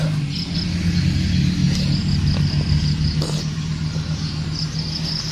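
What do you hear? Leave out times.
A steady low engine drone runs throughout under a steady pulsing chirp of insects.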